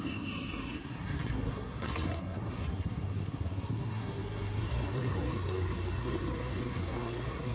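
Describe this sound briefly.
Motorcycle engine running steadily at low speed, heard from the rider's seat, with the low rumble of surrounding traffic.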